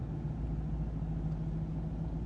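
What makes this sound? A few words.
car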